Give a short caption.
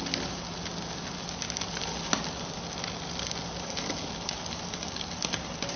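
Trout sizzling on a charcoal grill over glowing mesquite coals: a steady hiss dotted with frequent pops and crackles.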